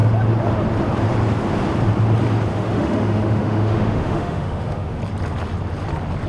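Outboard boat engine running steadily as the boat crosses choppy inlet water, over the wash of waves and wind on the microphone. The engine hum weakens about two-thirds of the way through.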